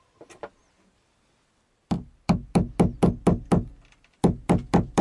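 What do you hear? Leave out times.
Small hammer driving decorative upholstery nails through banner fabric into a wooden door. A few light taps come first.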